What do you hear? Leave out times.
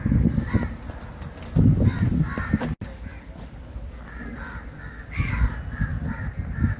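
Crows cawing in several short runs of calls, over a low rumble.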